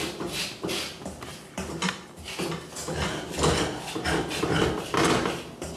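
Wooden spatula stirring sugar-coated almonds and hazelnuts in a stainless steel saucepan: a repeated gritty scraping and rattling of the nuts and their grainy, crystallised sugar coating against the pan, about two strokes a second. The sugar is being brought back over the heat to melt it again, a stage in making chouchous (sugar-coated nuts).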